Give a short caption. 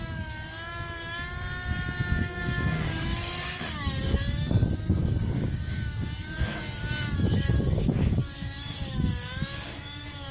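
Nitro (glow-fuel) engine and rotor of a TSA Infusion 600N Pro RC helicopter in flight overhead. Its pitch keeps sliding up and down as it flies about.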